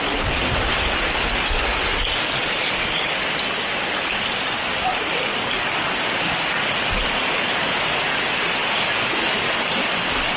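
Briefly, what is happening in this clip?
Shallow rocky stream rushing steadily over stones.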